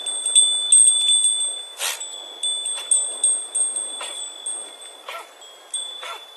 Goats at Santorini, Grecja - (54) XY Goats bells and coughing
XY stereo recording of a herd of goats with bells, with one.... coughing or having hiccups.
ZoomH2n